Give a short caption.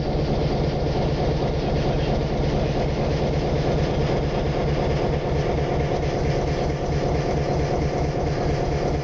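EMD 567-series V16 two-stroke diesel engine of a NOHAB M61 locomotive idling steadily, with an even rhythmic beat.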